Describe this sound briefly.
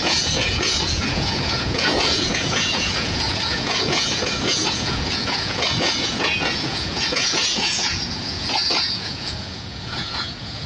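Covered box wagons of a long freight train rolling past close by, their wheels clicking over the rail joints in a steady rumble.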